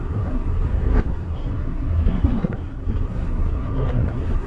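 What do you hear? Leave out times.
A boat's engine running steadily with a low, pulsing drone, heard on deck over the rush of water churning alongside the hull.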